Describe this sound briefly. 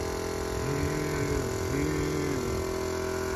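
Small piston air compressor running steadily, feeding the paint spray guns.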